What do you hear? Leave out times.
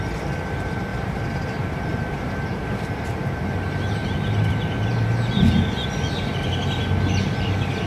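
Outdoor background noise.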